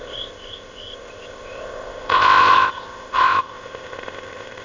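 Common raven giving two harsh calls about a second apart, the first longer than the second. Before them, a run of short high notes steps down in pitch and fades.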